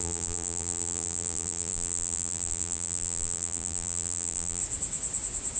Lokovec, Čepovan, Slovenija - two deers